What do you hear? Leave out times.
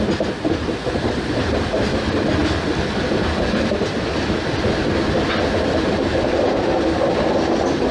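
A long train of loaded spoil hopper wagons rolling steadily past. The wheels give a continuous rumble, with scattered clicks over the rail joints.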